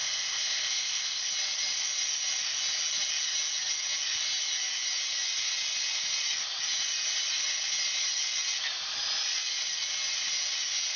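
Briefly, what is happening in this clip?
Electric angle grinder grinding a sheared-off steel bolt flat where it sits in an axle: a loud, steady, hissing grind over the motor's hum.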